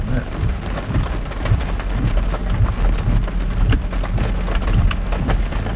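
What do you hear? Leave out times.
Land Rover crawling slowly over rough, wet off-road ground: a steady low rumble from the vehicle rocking over the bumps, with rain and scattered sharp taps and knocks throughout.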